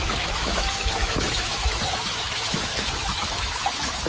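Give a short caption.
Water trickling and running over rocks in a rocky gorge: a steady, soft wash, with a few faint clicks.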